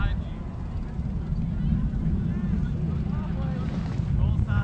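Wind buffeting the microphone, a steady low rumble, with faint distant voices of players calling on the field.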